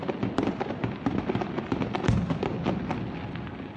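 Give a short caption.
Fireworks display.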